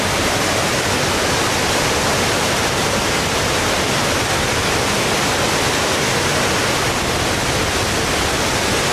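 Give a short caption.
Large waterfall: a steady, unbroken rush of falling water, even and hiss-like.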